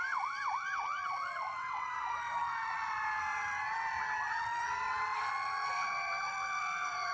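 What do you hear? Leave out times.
Several fire truck sirens sounding at once and overlapping, slow rising-and-falling wails mixed with fast yelps, as the trucks drive past in a procession.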